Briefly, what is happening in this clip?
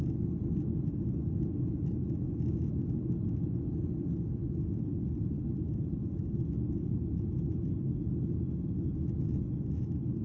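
Steady low rumble of a Boeing 737-800's CFM56-7B jet engines and rushing airflow, heard inside the cabin during the climb after takeoff.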